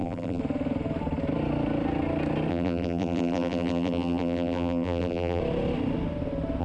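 Yamaha WR450F single-cylinder four-stroke dirt bike engine running under the rider at low speed on a gravel climb; the revs drop about one and a half seconds in and pick up again a couple of seconds later.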